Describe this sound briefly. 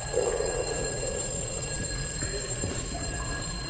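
Electric telephone bell ringing continuously.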